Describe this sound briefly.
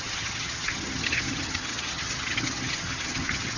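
Steady rain falling on a paved street and trees: a constant hiss with scattered sharp ticks of single drops.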